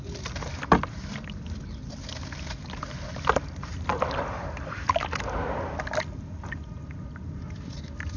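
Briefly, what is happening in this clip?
Wet charcoal sand-cement block crumbled by hand into a bucket of water: gritty crumbling and sloshing water as sand and pieces fall in, with a few sharp, louder impacts.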